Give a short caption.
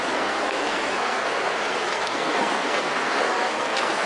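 Shallow mountain river at low water, rushing steadily over a stony bed.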